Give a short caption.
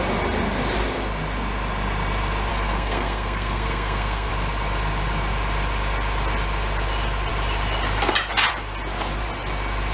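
Rear-loader garbage truck with its engine running steadily and its hydraulics working the rear bin lifter and compactor, as wheelie bins are lifted and tipped into the hopper.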